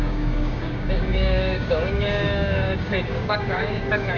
In convenience stores inside, Air conditioning, sound, Hot weather
Sony PCM D50+ Soundman OKM II
New Taipei City, Taiwan